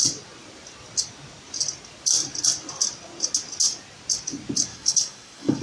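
Irregular sharp clicks of a screwdriver working the small cable-clamp screws of a plastic plug as they are tightened, with duller handling knocks of the plug near the end.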